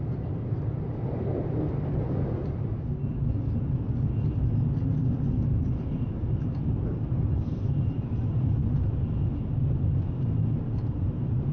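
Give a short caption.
Tokaido Shinkansen bullet train heard from inside the passenger car while running at about 280 km/h: a steady low rumble of running noise. A faint high whine sits over it for most of the first two-thirds.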